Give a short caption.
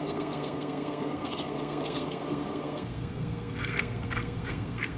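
A spoon scraping the seeds and pulp out of a halved yellow melon: many quick, sharp scrapes in runs.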